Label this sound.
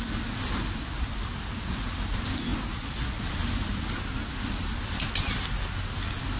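animal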